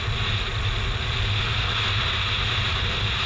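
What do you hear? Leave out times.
Steady wind rush of airflow across the microphone of a camera carried on a paraglider in flight, with a low buffeting that swells now and then.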